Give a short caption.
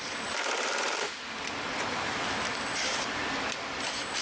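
Cordless impact driver running bolts into a motorcycle's plastic lower fairing in short rattling bursts.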